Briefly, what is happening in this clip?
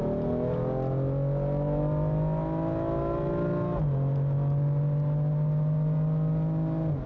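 BMW M car engine under hard acceleration, heard inside the cabin with the windows up.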